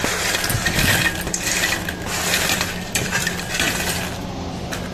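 Crisp deep-fried sweet corn kernels dropping and rattling into a glass bowl, a scatter of small sharp clicks over a light rustle; the crisp rattle is the sign that the kernels are fried crisp.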